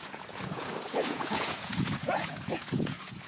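Cocker spaniel snuffling and moving about in wet grass and shallow puddles, with short animal noises about one and two seconds in.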